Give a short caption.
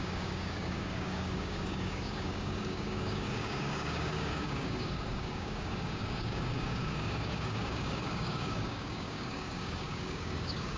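Street traffic: engines of passing motor vehicles running.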